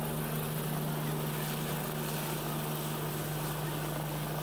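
Helicopter climbing away overhead after lift-off: the steady, loud drone of its rotor and turbine engine, with a strong low hum held throughout.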